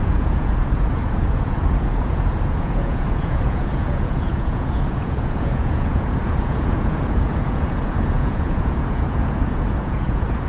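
Steady low outdoor rumble, with faint high bird chirps, short falling notes, scattered through it.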